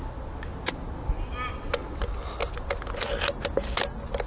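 Scattered sharp clicks and rattles of a Novritsch SSG24 airsoft sniper rifle being handled, thickest near the end, over a low steady rumble.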